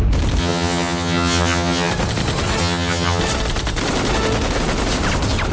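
Dense battle gunfire: rifles and a machine gun firing rapidly and without pause, starting abruptly, with several falling whistles over the shots.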